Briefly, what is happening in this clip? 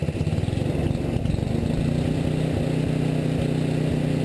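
Tecumseh HM80 single-cylinder four-stroke engine running at low idle while its carburetor's idle mixture needle is adjusted.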